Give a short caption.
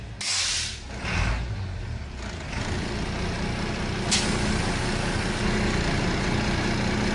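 Bus engine running and growing louder.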